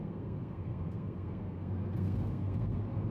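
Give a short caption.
Car driving along a road, heard from inside the cabin: a steady low rumble of engine and road noise.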